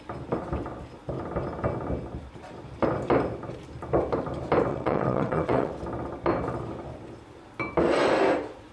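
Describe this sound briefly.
Marinade being made in a ceramic bowl: liquid added to red pepper powder and stirred with a silicone spatula, irregular scraping strokes and light clinks against the bowl.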